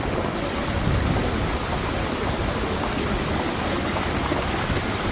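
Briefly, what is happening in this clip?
Steady rushing noise of water.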